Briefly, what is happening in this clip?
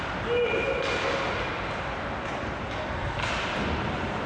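Ice hockey play in a large, echoing arena: sticks and puck clacking and thudding against the ice and boards in scattered sharp hits, with players' and coaches' shouts.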